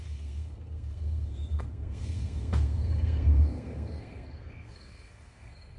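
A low rumble that swells to its loudest a little past halfway and then dies down. Through the second half a cricket chirps at an even pace, a few short chirps a second.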